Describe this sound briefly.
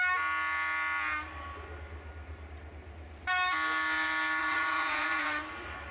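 Diesel locomotive's multi-tone air horn sounding from an approaching train.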